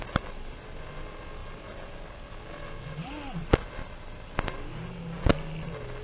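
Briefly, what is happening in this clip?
A 6-inch FPV quadcopter's motors running in flight, their hum rising and falling in pitch with the throttle, broken by several sharp crackling pops.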